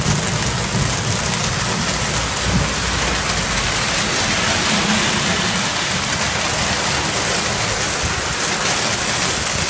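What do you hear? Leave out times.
Hailstones falling steadily on stone paving and gravel, a dense, even hiss of many small impacts.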